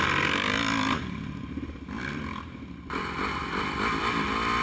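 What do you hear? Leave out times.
Dirt bike engines.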